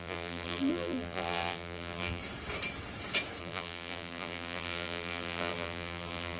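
A steady high-pitched hiss, with a few light clicks and taps.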